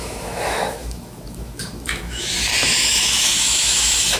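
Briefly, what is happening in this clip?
Vaping on a rebuildable dripping atomizer: long airy hisses of drawing on it and blowing out vapor.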